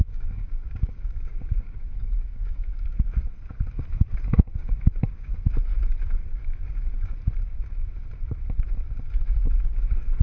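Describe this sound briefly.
Wind buffeting an action camera's microphone while a mountain bike rattles and knocks over a rough dirt singletrack descent.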